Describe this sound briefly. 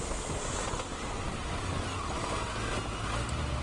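On-board sound of a BMW K1200R Sport motorcycle on the move: heavy wind rush over the camcorder's microphone with the engine note rising as it accelerates.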